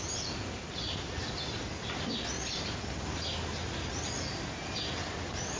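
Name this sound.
bird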